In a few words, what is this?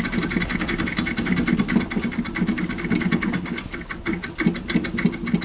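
lockpick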